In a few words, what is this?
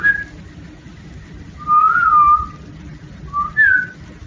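whistling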